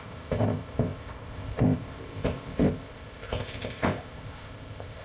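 A whiteboard being wiped with an eraser: a series of irregular rubbing strokes and light knocks, one every half second to a second, with a brief squeaky rub about three and a half seconds in.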